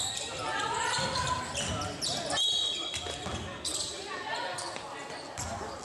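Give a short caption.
Basketball bouncing on a hardwood gym floor during play, with repeated sharp knocks, amid the shouting voices of players and spectators in a large gymnasium.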